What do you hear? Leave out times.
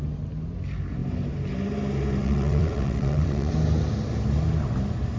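Off-road 4x4 engine running and revving as it drives through a shallow river crossing, with water splashing.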